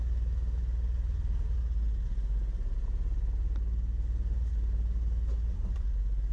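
Kawasaki Mule 4010 utility vehicle's engine running steadily and loudly as it drives along a dirt trail, with a few faint clicks near the middle.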